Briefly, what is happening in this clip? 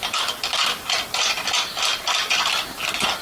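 Quick run of light metallic clicks and rattles from fittings on the stainless steel lid of a Fansel 2 home autoclave being worked by hand.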